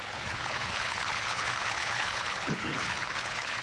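Large audience applauding, many hands clapping in a dense, steady patter that builds up in the first second.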